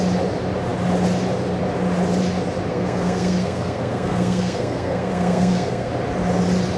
Windmill with strong wind, Zoom H6 and Rode NTG4
France métropolitaine, France, 28 November 2021